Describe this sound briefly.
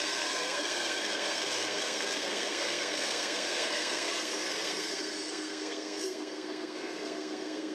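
A John Deere farm stock tractor's engine running loud and steady at high power under heavy load, black smoke pouring from its stack.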